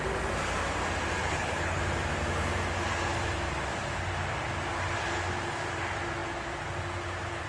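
Steady low rumble and hiss with faint steady whines: a distant EP1M electric locomotive hauling a passenger train, mixed with surrounding traffic noise. The deepest part of the rumble fades about halfway through.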